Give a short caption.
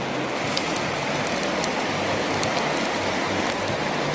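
Sausage sizzling in a frying pan on a camping gas stove: a steady frying hiss scattered with small pops and spits of fat.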